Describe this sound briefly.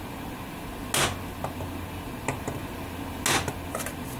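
Mallet striking a homemade PVC pipe install tool to drive a new front pump oil seal into a ZF automatic transmission.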